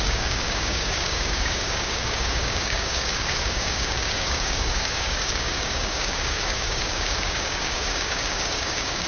Rain and thunder (great recording)
Rain and distant thunder sound, recorded from the balcony.
Recorded with Zoom H1.
No editing, only normalized in Rx Advance 9.
Enjoy!